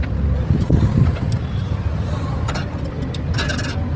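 Light metallic clicks and knocks of hand tools working at a truck's propeller-shaft universal joint, a scattered few with a quick cluster about three and a half seconds in, over a low steady background rumble.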